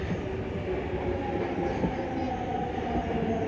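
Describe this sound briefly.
Yokohama Municipal Subway 3000A-series train running through a tunnel.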